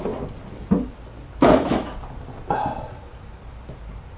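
A cardboard trading-card box being handled and cut open with a pocket knife: a few light clicks and taps, with one loud, sharp knock about one and a half seconds in.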